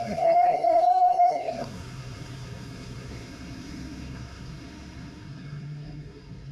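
A long, loud held shout that dips and rises slightly in pitch for about two seconds. After it comes the low, steady running of a Jeep Wrangler's engine as it ploughs through floodwater, over a hiss of splashing water.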